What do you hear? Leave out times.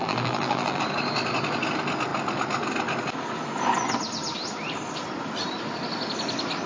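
Outboard boat motors idling and running slowly, a steady mechanical rumble mixed with water noise.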